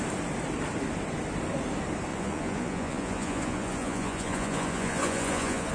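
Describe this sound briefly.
Pool water splashing and sloshing as a swimmer dives in and swims the crawl, over a steady rushing noise.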